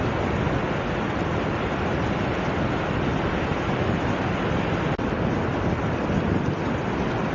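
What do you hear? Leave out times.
Ocean surf: small waves breaking and washing up over flat wet sand, a steady rushing noise with wind on the microphone.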